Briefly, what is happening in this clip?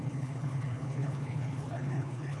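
A crowd of spectators talking and calling out over a loud, steady low rumble.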